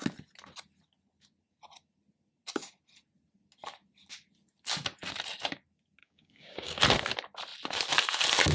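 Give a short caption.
Hands handling and opening a cardboard iPhone box: scattered taps, knocks and scrapes.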